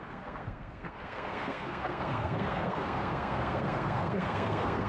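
Seawater rushing and splashing along a sailing yacht's hull, with wind buffeting the microphone. The rush builds louder from about half a second in.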